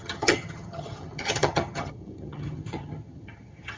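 A scatter of light clicks and knocks, the sharpest about half a second in and a cluster around one and a half seconds in: a screwdriver working the casing screws while the panels of a heat pump's outdoor unit are handled and lifted off.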